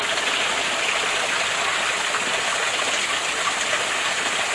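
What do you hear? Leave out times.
Steady, even patter of water around a small stream pool.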